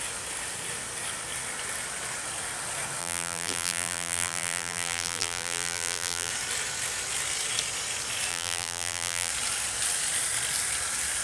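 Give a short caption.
G-scale model diesel locomotives rolling along garden-railway track: a steady running noise from motors and wheels on the rails, with scattered sharp clicks.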